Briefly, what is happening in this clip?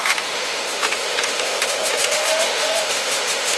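Socket ratchet clicking in quick runs as the dashboard's mounting bolts are undone. There are three runs.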